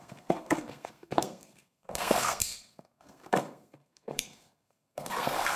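Shrink-wrapped cardboard trading card boxes being handled and shifted: plastic wrap crinkling in two longer rustles, about two seconds in and near the end, with light knocks of cardboard between.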